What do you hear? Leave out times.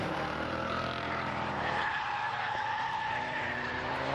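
A car driven hard, its engine revving up and down with tyres squealing as it slides through corners.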